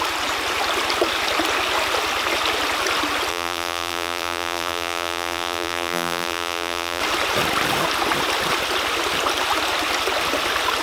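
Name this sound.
stream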